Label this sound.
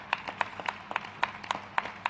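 table tennis ball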